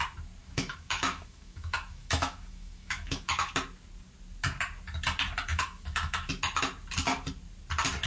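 Computer keyboard typing: irregular keystrokes, a short pause about halfway through, then a quicker run of keys.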